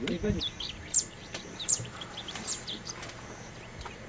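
Wild birds calling over grassland: a run of short high chirps, with two loud, sharp, downward-sliding calls about one and two seconds in. A person's voice is heard briefly at the start.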